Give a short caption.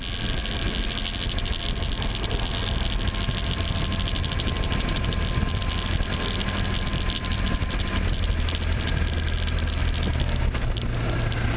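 Vehicle engine running while driving along a dirt farm track.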